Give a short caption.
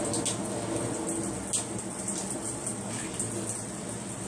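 Thin stream of running water from a tap falling and splashing onto a turtle's shell and the tiled floor, a steady splashing with frequent small sharp spatters.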